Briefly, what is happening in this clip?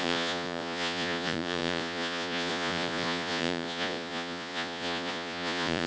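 Steady rain pattering down during a thunderstorm, with thunder rumbling.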